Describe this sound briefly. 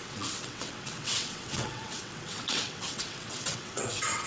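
Long kitchen knife knocking and scraping on a plastic cutting board as thin salmon slices are cut and laid down.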